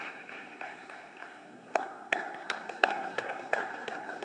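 Table tennis ball clicking off bats and table, a quick run of sharp taps about three a second that starts about two seconds in, over a background murmur of voices in the hall.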